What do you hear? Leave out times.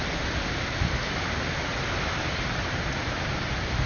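Summer rain falling steadily during a thunderstorm.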